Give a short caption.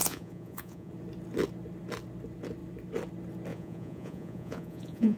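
Tortilla chip loaded with cheesy corn bitten and chewed close to the microphone: a few sharp crunches.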